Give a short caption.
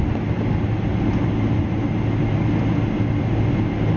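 Boeing 777-200LR's GE90 turbofan running steadily at low power, heard through the cabin: an even drone with a strong low hum and no spool-up.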